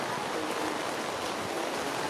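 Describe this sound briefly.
Steady rain falling through tree foliage, an even hiss with no single drops standing out.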